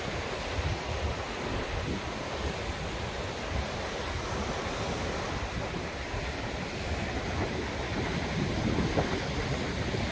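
Pacific Ocean surf breaking and washing over rocks below, a steady rush of waves, with wind buffeting the microphone in a low, uneven rumble.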